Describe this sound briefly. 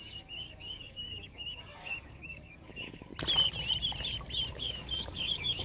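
A crowd of ducklings peeping continuously in quick, high-pitched chirps as they swim in a tub of water.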